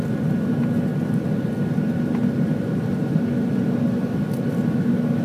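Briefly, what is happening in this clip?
Cabin noise of a Boeing 737-700 climbing after takeoff, heard from a window seat over the wing: the CFM56-7B turbofan engines and the rushing air make a steady low drone, with faint steady whining tones above it.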